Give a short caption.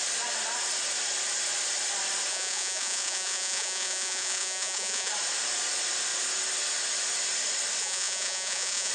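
Electric soap extruder running: its motor and feed screw make a steady whir while a soap log is pushed out through the nozzle.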